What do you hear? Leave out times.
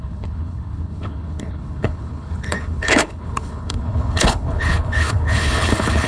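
Tool working a T20 Torx bolt out of a 7.3L Powerstroke's fuel bowl heater element.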